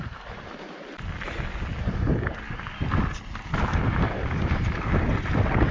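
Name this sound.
wind noise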